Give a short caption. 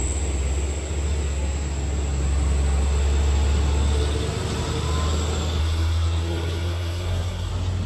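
Heavy diesel trucks, loaded sugarcane trucks and tankers, climbing an uphill hairpin bend.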